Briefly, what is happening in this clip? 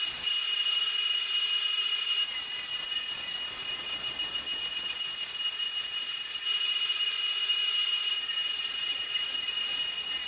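Wood lathe running with a steady high whine, while a small turned piece is worked on it; stretches of hiss start and stop several times as the spinning wood is cut or sanded.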